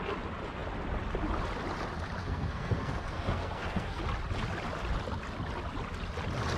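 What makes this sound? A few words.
wind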